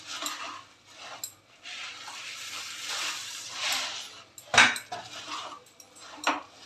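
Puffed rice being stirred and pressed into melted jaggery in a metal kadhai, giving a crisp rustling. Two sharp clinks against the pan come about four and a half seconds in and a second and a half later.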